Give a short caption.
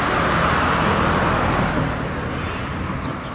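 A vehicle passing on the road.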